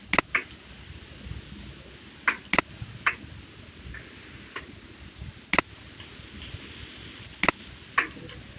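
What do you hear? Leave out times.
Computer mouse button clicks.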